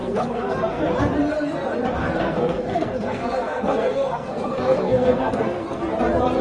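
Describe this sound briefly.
Steady background chatter of several voices in a busy fish market, with occasional faint clicks and scrapes of a knife working the scales of a large rohu on a wooden block.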